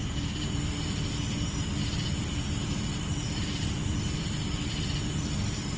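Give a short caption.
Night insects chirping, a steady high trill with faster pulsing chirps under it, over a low steady rumble.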